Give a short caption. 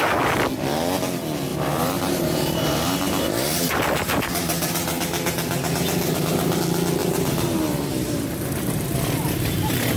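Many scooter and small motorcycle engines running and revving as a convoy rides slowly past at close range, the engine notes rising and falling as each bike passes.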